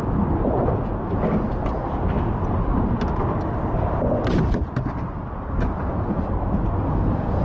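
A plastic ice chest lid on a boat is lifted and handled, giving a few sharp knocks and thuds about four seconds in, over a steady low rumble.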